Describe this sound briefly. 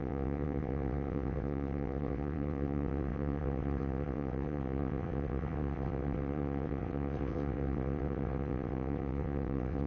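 Steady low cabin drone inside an Airbus A321 jet airliner at cruise: jet engine and airflow noise, unchanging throughout.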